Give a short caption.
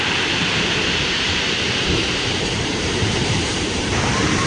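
Rough, stormy sea waves breaking and surging against a stone harbour wall: a continuous heavy wash of surf and foam.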